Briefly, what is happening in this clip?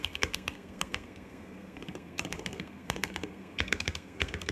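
Fast, continuous typing on a KBD67 Lite R2 mechanical keyboard with JWK Black linear switches on a polycarbonate plate.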